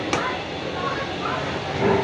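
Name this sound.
food mixing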